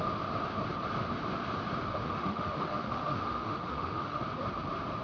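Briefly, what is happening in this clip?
Motorcycle on the move at a steady road speed, recorded from the handlebars: a continuous engine drone mixed with wind rush.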